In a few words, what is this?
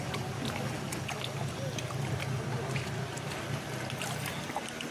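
outboard motor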